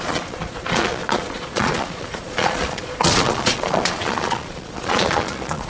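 Footsteps crunching on loose railway ballast, irregular steps of about one or two a second, a few of them louder than the rest.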